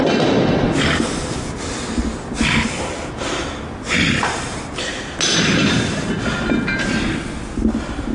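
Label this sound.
breathing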